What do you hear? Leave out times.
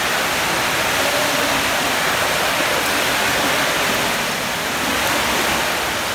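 Hot-spring water pouring steadily from taps into marble bath basins and from stone spouts into a pool.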